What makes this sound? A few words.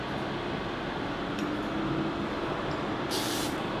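cooking spray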